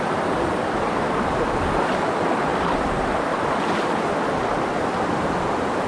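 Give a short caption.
Steady rushing of a shallow mountain stream running over stones in a riffle, with cicadas calling in the background.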